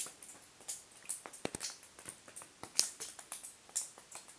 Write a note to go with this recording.
Water falling in a cement mine tunnel. Because of a collapsed part, it's now a dead end tunnel.